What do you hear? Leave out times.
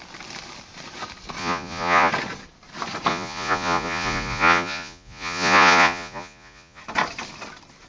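Thin wooden boards knocking and clattering as they are handled and stacked, with scraping and rustling between a few sharp knocks.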